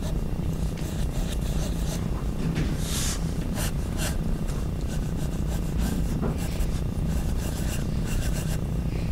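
Mechanical pencil's graphite lead scratching on paper in quick, short sketching strokes as small overlapping circles are drawn, with one longer stroke about three seconds in.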